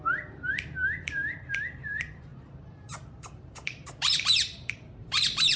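Indian ringneck parakeets calling: a quick run of about six short, repeated whistled notes in the first two seconds, then a few sharp clicks and two loud, harsh screeches in the last two seconds.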